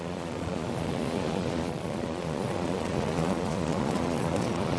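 Ocean surf breaking and washing up a flat sandy beach: a steady, dense rushing noise that builds slightly over the first second or two.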